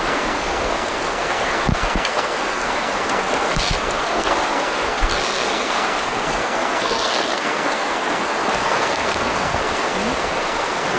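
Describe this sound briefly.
Creek water rushing over rocks in a steady wash.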